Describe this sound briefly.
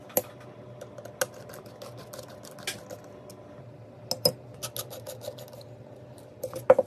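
Close-up handling of computer parts with small tools: a string of sharp clicks and taps as a precision screwdriver, metal heatsink plates and a memory module are worked on a mat.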